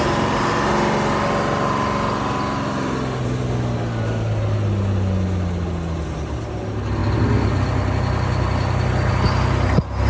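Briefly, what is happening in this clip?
Detroit Diesel 6-71 two-stroke inline-six diesel of a 1959 Walter truck running on the road, heard muffled from inside the cab through a phone in a shirt pocket.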